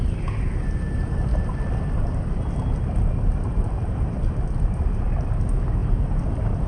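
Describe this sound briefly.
Fine spray of water falling through the air onto garden foliage, a steady rain-like pattering hiss.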